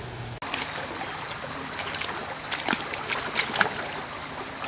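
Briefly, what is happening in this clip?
Water splashing and swishing as a person wades through a shallow stream, over a steady high-pitched insect drone.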